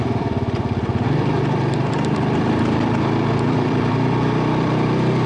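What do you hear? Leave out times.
Kawasaki KLR650's single-cylinder four-stroke engine running under way at a steady road speed on gravel.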